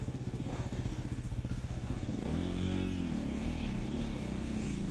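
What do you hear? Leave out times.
KTM enduro motorcycle engine pulling through snow.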